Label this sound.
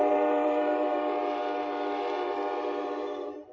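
train horn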